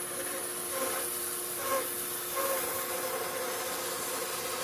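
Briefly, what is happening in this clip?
A series of shop machines running.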